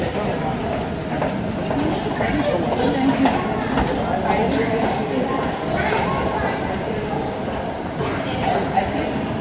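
Indistinct background voices of people talking, over a steady din of background noise.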